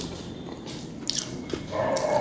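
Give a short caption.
Close-miked chewing and biting of a mouthful of rice and fish curry, with wet mouth clicks and squishes throughout.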